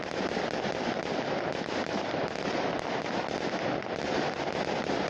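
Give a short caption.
Fireworks display: a dense, continuous crackle of small bursts and pops.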